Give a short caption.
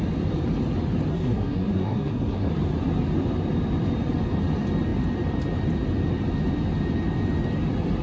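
Cabin noise of a jet airliner landing: a steady loud rumble of engines and airflow.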